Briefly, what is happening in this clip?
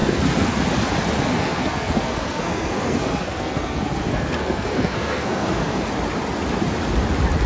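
Ocean surf breaking and washing up the shore in a steady rush, with wind gusting on the microphone a couple of times.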